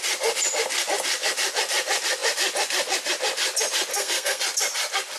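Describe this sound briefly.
Hand saw cutting through wood in quick, even back-and-forth strokes.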